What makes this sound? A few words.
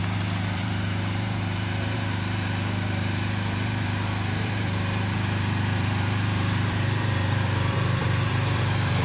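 truck engine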